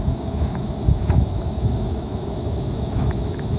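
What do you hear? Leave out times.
Steady high-pitched drone of insects, with a few soft low thumps from the footsteps of the person filming.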